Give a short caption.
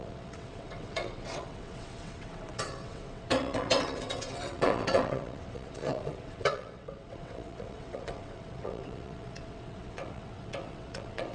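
Irregular metallic clinks and knocks from a screwdriver and loose steel parts against a 4x6 metal-cutting bandsaw as its vertical-cutting table is fitted under the blade.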